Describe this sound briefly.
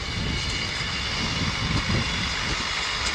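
Regionova diesel railcar passing close by.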